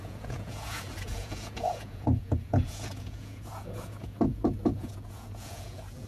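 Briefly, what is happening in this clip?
Car interior trim being handled: scattered clicks, taps and knocks from panels and fittings over a low steady hum.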